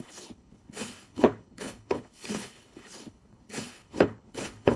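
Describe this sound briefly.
Gold-leaf foil crinkling and crackling over puffy slime as fingers press and break into it, with the slime squishing and popping.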